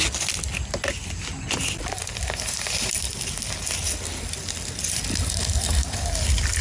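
Banana-leaf parcel being pressed and shifted on glowing charcoal: scattered sharp crackles and leaf rustles over a faint low rumble.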